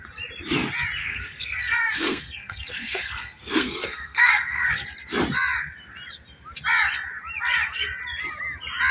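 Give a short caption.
Crows cawing over and over, several birds calling at once without a break.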